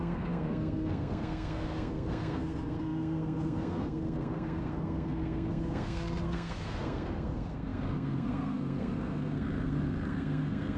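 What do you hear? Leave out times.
Yamaha YZ125 two-stroke dirt bike engine running under way, heard from the bike itself, with wind buffeting the microphone.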